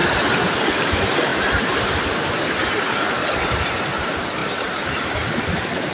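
Shallow seawater washing over a rocky shore, a steady rush with no separate splashes standing out.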